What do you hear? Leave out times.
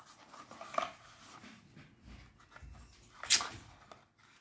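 A cardboard box of slate pencils being handled and opened, with scattered taps and rustles.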